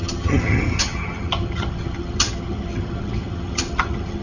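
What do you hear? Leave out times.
Scattered sharp clicks and light taps from handling clock case parts by hand, over a steady low room hum.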